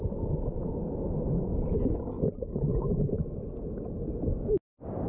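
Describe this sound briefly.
Muffled rushing and gurgling water at a water park, with a few faint warbling tones.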